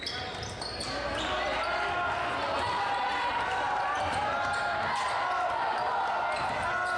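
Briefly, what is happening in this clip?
Basketball game in a gym.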